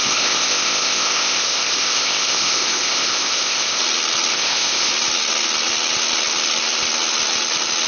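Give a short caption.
A StoneTermite rock-drilling rig running, heard close to its body: a loud, steady mechanical noise that does not change.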